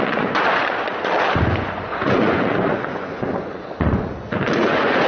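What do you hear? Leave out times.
Heavy gunfire and explosions from an armed clash: about a dozen loud, sudden reports at irregular intervals, each trailing off in a long echo.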